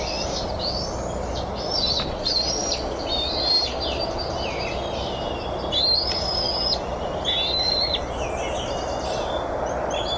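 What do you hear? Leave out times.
Juvenile bald eagles giving high-pitched chittering calls again and again, typical of eaglets squabbling over food, over a steady low rumble.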